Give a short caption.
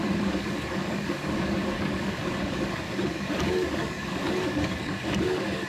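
Flashforge Dreamer 3D printer running as it lays down an 80-micron layer: the print head's motors give short repeated tones, starting and stopping with each move, over a steady hum and hiss.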